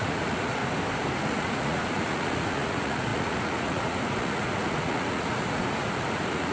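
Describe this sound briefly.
A wide, low waterfall rushing over stepped rock ledges into a fast creek: a steady, even rush of falling and churning water.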